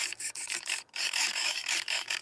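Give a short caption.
Close, loud scraping and rubbing noise right at the microphone: a few short bursts.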